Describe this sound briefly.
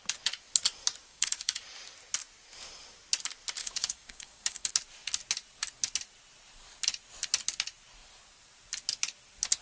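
Typing on a computer keyboard: quick runs of keystrokes with short pauses between them, over a faint steady hiss.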